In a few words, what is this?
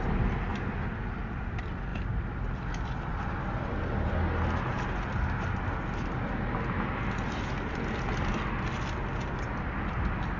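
road traffic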